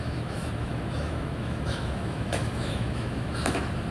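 Burpees on a concrete floor: a few short, sharp slaps and thuds of hands and sneakers landing, about one every second or so, over a steady low hum.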